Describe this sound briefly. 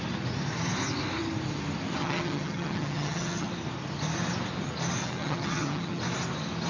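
A heavy machine's engine revving up and down repeatedly.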